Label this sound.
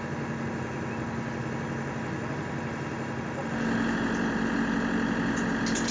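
chainsaw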